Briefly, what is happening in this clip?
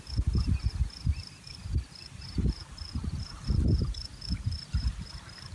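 Wind buffeting the microphone in irregular low gusts.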